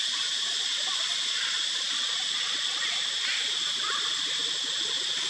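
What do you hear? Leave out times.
Steady outdoor tree-canopy ambience: a constant high-pitched insect drone over an even hiss, unchanging throughout.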